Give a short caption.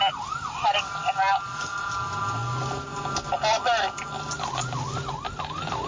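Police car siren on a rapid rising-and-falling yelp, heard from inside a patrol car in pursuit.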